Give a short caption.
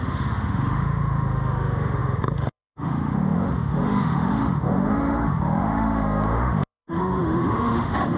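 Dirt bike engines running hard, the revs rising and falling. The sound breaks off in several short, sudden gaps.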